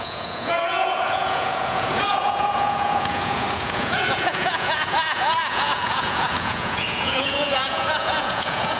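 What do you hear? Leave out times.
Sounds of a basketball game in a gym: the ball bouncing on the hardwood court, short high squeaks of sneakers and players' voices calling out, echoing in the hall.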